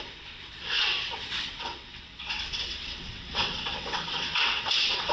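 Footsteps and shuffling of actors hurrying across a wooden stage floor: a string of irregular light knocks with a sharper click about four and a half seconds in, over a steady hiss, as played back through a computer's speakers.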